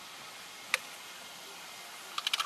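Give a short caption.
One-handed bar clamp and a small glued-up cedar box being handled on a bench: scattered light clicks and knocks.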